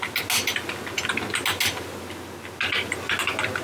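Typing on a computer keyboard: two runs of quick key clicks with a pause of about a second between them.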